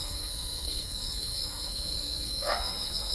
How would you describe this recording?
Cicadas, Dogs barking, Frogs, The sound of the Birds, Miaow, Sony PCM D50 + Soundman OKM II